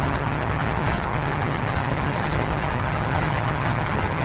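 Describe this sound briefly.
Steady outdoor background noise: a low rumble with a faint high hiss and flickering ticks above it, with no distinct event standing out.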